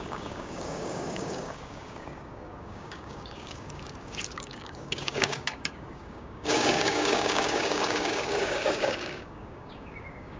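A blender runs for about two and a half seconds, starting and stopping abruptly, as it blends soaked dried red chillies into a thick paste. Before it come quieter liquid sounds and a few clicks.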